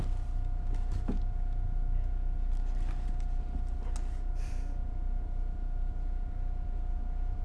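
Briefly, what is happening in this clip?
A loud, steady low hum with a constant high tone, typical of camcorder recording noise.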